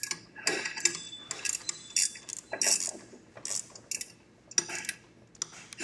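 Irregular light metal clicks and clinks from tightening a bolt on a gas-forge burner and handling the metal parts.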